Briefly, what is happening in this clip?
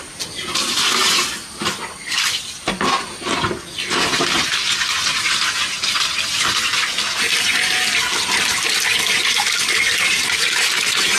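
Running water.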